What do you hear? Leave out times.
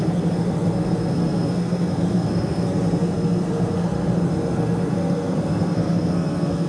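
Cabin noise of a Cessna P210 Silver Eagle's Rolls-Royce (Allison) 250 turboprop engine and propeller at steady power on approach: an even, unchanging drone with a faint high whine that comes and goes above it.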